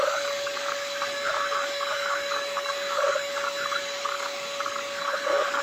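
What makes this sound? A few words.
vacuum cleaner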